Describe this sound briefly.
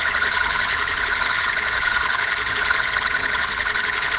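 Euler's disk, a heavy metal disc, spinning and rolling on its edge on a mirrored base, making a steady, fast whirring rattle.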